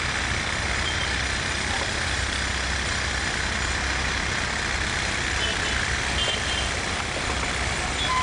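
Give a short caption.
Twin ALCo WDM-class diesel locomotives hauling a long express, their engines rumbling steadily as they approach.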